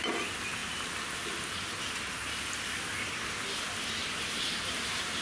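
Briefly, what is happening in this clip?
Banana bondas deep-frying in hot oil in a kadai: a steady sizzle with fine crackling.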